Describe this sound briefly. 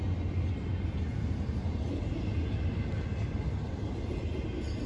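Double-stack intermodal freight cars rolling past at close range: a steady rumble of steel wheels on rail. Now and then a brief high wheel squeal rises above it.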